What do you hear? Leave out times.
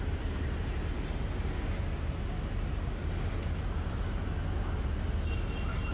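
Busy city road traffic: a steady rumble of passing vehicles.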